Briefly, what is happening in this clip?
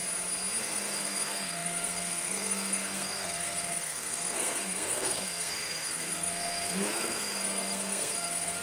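Dyson Small Ball (UP15) upright vacuum cleaner running on its minimum suction setting with a steady high-pitched motor whine, pushed back and forth over a shag rug. Its brushroll, new and with the housing cleared of fluff, drags on the pile in pulses.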